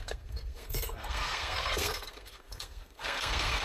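Power drill boring through the steel harmonic balancer of an excavator's diesel engine, clamped in a vise, in two stretches of drilling about a second long each.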